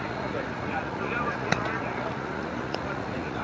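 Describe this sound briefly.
A roundnet game.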